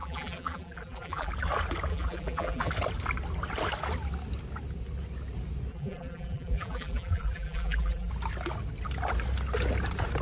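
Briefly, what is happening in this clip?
Water sloshing and splashing in a plastic tub as a Jack Russell terrier wades and moves about in it, with the dog panting, over a low rumble.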